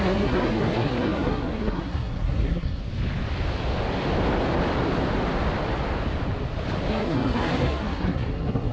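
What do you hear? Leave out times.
Small waves breaking and washing up the sand at the water's edge.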